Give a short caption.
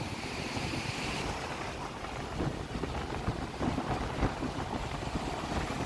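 Sea surf breaking and washing up the sand, with wind rumbling on the microphone.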